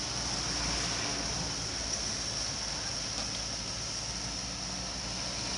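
Sumitomo 160AJ crawler excavator's diesel engine running steadily under load as the machine drives forward on its tracks, a low drone with a steady high hiss over it.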